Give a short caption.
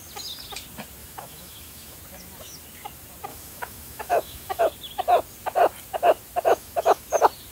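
Chukar partridge calling.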